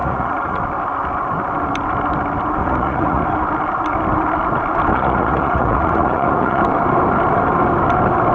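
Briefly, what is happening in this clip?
Wind buffeting the microphone of a camera on a moving bicycle, over a steady rush of road noise.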